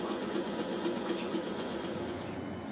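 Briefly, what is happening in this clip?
South Western Railway Class 455 electric multiple unit pulling out of the station.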